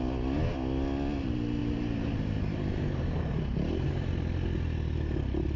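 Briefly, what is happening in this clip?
Dirt bike engine heard close up from the rider's position, revving up and dropping back over and over as it is ridden hard around a motocross track.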